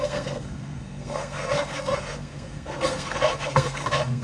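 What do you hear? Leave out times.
A plastic spatula scraping and stirring in long, repeated strokes across the bottom of a nonstick wok holding a thin, bubbling orange sauce, with short pauses between runs of strokes.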